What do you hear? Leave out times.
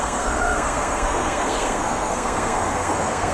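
Outdoor ambience: a steady rushing background noise with a thin, steady, high insect drone.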